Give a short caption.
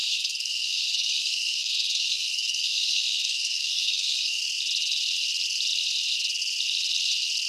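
Steady chorus of crickets chirping in an evenly pulsing trill: a looped night ambience track.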